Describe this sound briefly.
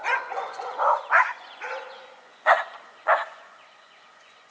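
Dogs barking in repeated sharp bursts, mixed with a few longer howling cries that slide down in pitch.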